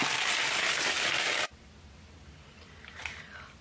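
Greaseproof paper crinkling loudly as it is handled and peeled off a cured silicone mould, cutting off abruptly about one and a half seconds in, followed by a faint brief rustle.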